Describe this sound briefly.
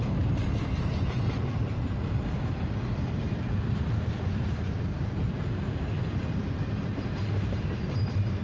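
GE Evolution-series diesel locomotives leading a double-stack intermodal train past.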